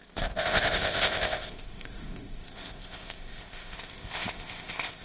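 Dried vegetables rattling in a metal camp pot as it is shaken, a rapid rattle lasting about a second, followed by small clicks and rustles. Near the end, water is poured from a bottle into the pot with a steady splashing hiss.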